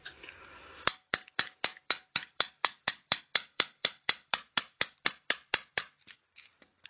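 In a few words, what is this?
hammer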